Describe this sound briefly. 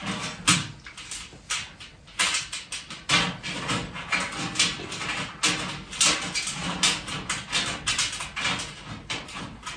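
Irregular small clicks, scrapes and rustles of hands working the parts of a black metal mesh trolley frame during assembly.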